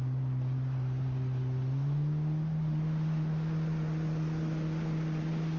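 Kawasaki Ultra LX jet ski engine running steadily at speed, its pitch rising a little about one and a half seconds in as the throttle opens, then holding.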